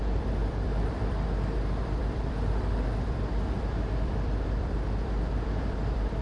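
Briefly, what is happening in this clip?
Semi truck cruising at highway speed, heard inside the cab: a steady deep engine drone with tyre and road noise.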